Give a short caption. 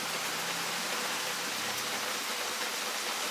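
Small electric hair dryer running steadily, a rushing air noise with a faint hum.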